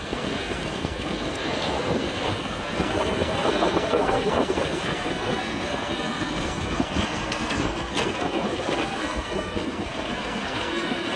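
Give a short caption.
Heavy diesel engine of an excavator running as it digs.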